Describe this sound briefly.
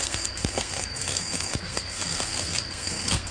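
Stick-welding arc from a Jasic inverter welder crackling and sizzling steadily with frequent sharp pops as a 2.5 mm electrode is run at 200 A. The welder finds the arc sticky and uneven, the rod tending to stick.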